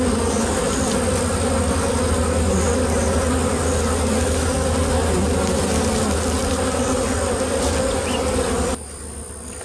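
Honey bees buzzing close by in a steady, dense hum. It cuts off suddenly about eight and a half seconds in.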